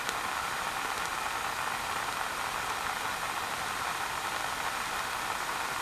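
Two cups of water in a metal pot heated by a burning Esbit solid-fuel tablet, hissing steadily as it nears the boil at about 210°F.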